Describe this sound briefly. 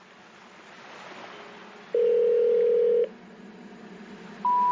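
Telephone line tones.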